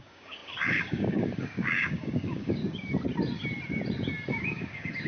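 Waterfowl calling: a dense chatter of short low calls starting about half a second in, with two louder higher calls early on it and a thin wavering whistled call over the chatter in the second half.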